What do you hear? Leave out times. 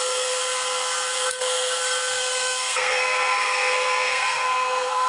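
Bitcoin mining machine's cooling fans running with a steady whine of several held tones over a rush of air.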